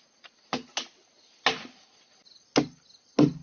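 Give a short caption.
A blade chopping into a felled tree trunk.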